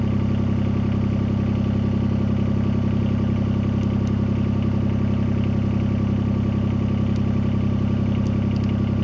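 Diesel engine of a Yanmar compact tracked machine idling steadily, with a few faint clicks in the second half.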